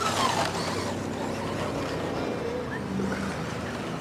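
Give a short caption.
Radio-controlled off-road cars running on a dirt track, their motors whining up and down in pitch as they speed up and slow down.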